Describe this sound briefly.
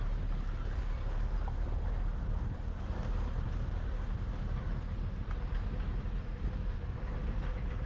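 Steady low rumble of a car driving on a paved road, heard from inside the vehicle.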